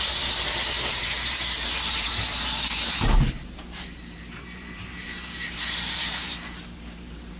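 Power Functions motors and gears of a LEGO Technic 8081 B-model car running steadily as it drives across a wooden board. A sharp knock about three seconds in, the loudest sound, as the car runs into a wall. After that it is quieter, with a brief burst of motor noise near seven seconds.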